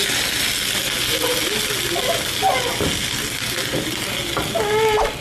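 Pupusas sizzling on a hot stovetop griddle as they are reheated: a steady sizzle that stops abruptly just before the end.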